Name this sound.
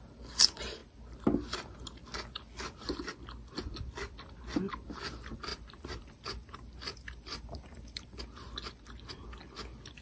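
cat chewing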